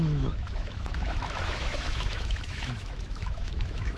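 Water splashing and sloshing around a person swimming and wading in shallow river water, a steady churning noise. A short held voice sound trails off right at the start.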